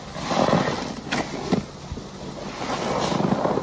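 A foam-soaked perforated car wash sponge squeezed by gloved hands over a basin of detergent suds: wet squelching and crackling foam in two long squeezes, with a few sharp pops between them.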